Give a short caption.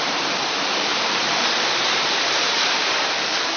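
Bombardier CX-100 rubber-tyred light-rail car pulling out of the station.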